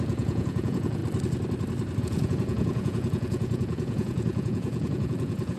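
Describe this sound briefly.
Engine of a small motorized outrigger boat (bangka) running steadily at an even speed.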